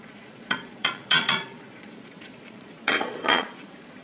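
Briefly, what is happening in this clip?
Several separate clinks and knocks of a plate and utensils against a metal cooking pot, some with a short ring, as seasoning is tipped in.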